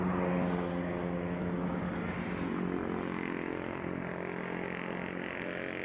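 A motor vehicle's engine running with a steady pitched hum over a broad hiss.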